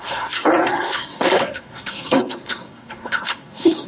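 Irregular knocks and clunks of someone climbing a stepladder while handling a camera, about a dozen sharp hits of uneven strength, over a faint steady hum.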